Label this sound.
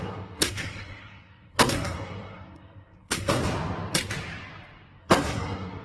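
rifle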